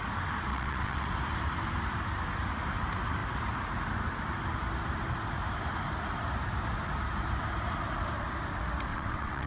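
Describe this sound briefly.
Steady rumble and hiss of road traffic.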